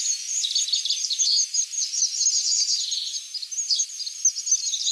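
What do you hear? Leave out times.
Goldcrest nestlings begging at the nest: a dense, continuous stream of thin, very high-pitched chirps, the brood calling to be fed by the adult.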